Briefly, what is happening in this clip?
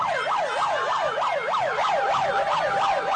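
Siren in a fast yelp.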